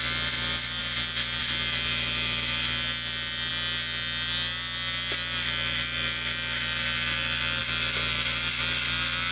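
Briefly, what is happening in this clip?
Small cordless electric clippers buzzing steadily as they trim the fur around the base of a puppy's tail.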